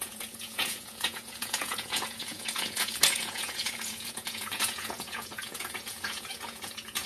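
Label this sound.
frying oil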